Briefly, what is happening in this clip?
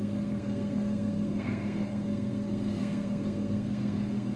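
Steady low electrical hum.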